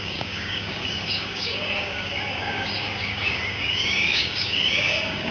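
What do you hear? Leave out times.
Birds chirping and twittering in scattered short calls that come in flurries, with a steady high-pitched hum underneath.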